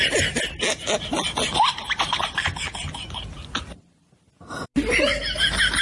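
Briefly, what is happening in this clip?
A woman laughing hard in quick repeated bursts.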